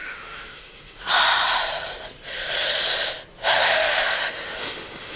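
A woman breathing out hard three times in a row: loud, breathy exhalations of about a second each, without voice.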